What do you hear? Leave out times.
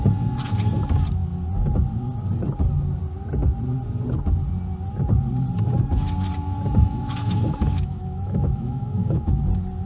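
Windscreen wipers of a 2019 Opel Corsa running on freshly fitted Martigues blades, heard from inside the cabin: a steady electric wiper-motor whine with repeated knocks as the blades sweep back and forth across the glass.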